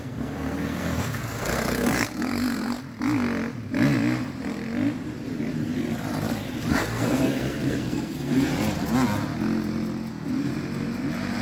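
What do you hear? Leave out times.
Two-stroke enduro dirt bike ridden over a muddy trail. The engine revs up and down with repeated throttle blips as it comes up, passes close and pulls away.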